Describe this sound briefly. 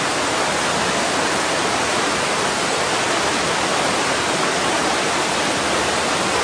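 Waterfall cascading over rocks into a pool: a steady, unbroken rush of falling water.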